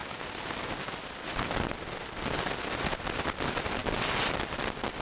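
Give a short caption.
Rain and wind buffeting a handheld camera's microphone.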